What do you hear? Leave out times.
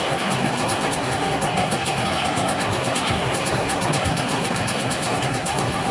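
Railway level-crossing warning bell ringing with rapid, regular strikes over idling motorcycle and car engines.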